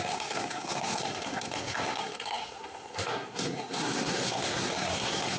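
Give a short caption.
King TB4 ATLC tablet counter running: tablets rattle and click steadily as they are fed around its rotating disc and drop through the counting chutes into plastic jars. A machine hum with several steady tones cuts in and out several times over the clatter.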